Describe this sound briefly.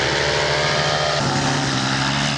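Paramotor engine and propeller running at flying power, its pitch sliding up and down again and again as the machine passes back and forth near the microphone.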